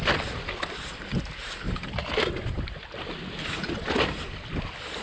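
Wind buffeting the microphone over water sloshing against the hull of a small fishing boat at sea, in irregular gusts and splashes.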